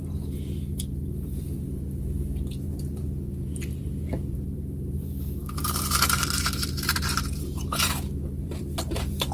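Close-up biting and chewing of crispy pata, deep-fried pork leg with crisp skin, with scattered crackles and a burst of loud crunching about five and a half seconds in and another about two seconds later.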